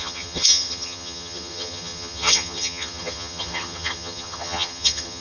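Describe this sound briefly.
Close-up eating sounds of chewy, slippery wide Korean glass noodles.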